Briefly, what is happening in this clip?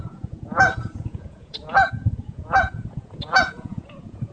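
Juvenile swan honking.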